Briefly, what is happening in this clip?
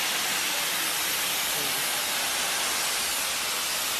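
Steam locomotive No. 30541, a Southern Railway Q class 0-6-0, passing close alongside with a loud, steady hiss of steam.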